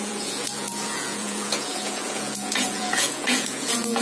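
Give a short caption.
Tempering in hot oil: mustard seeds, urad dal and curry leaves sizzling and crackling, with a wooden spatula stirring and scraping across a nonstick pan. Sharp pops and clicks run all through.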